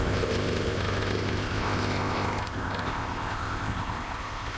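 Husqvarna 701 single-cylinder enduro engine, revved up under load for about two seconds as the bike is manoeuvred on a steep grassy slope, then dropping back to a low, steady chug.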